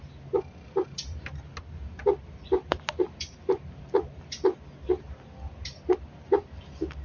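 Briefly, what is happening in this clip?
Caged young chukar partridges calling.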